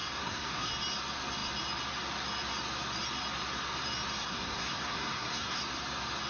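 Tool and cutter grinder running, its wheel taking a light grinding cut on a small steel line boring bar that the work head spins. The grinding hiss is steady over the hum of the wheel and work head motors.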